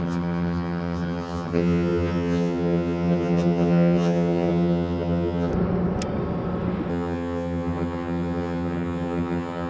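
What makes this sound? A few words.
motor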